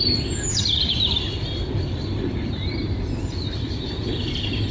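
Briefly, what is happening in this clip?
Songbirds calling and singing in many short chirps and phrases, some overlapping, over a steady low background rumble.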